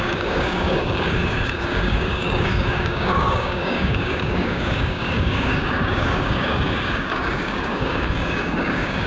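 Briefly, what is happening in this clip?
Wind buffeting the microphone of a camera on a moving mountain bike, over the rolling noise of its tyres on a tarmac lane.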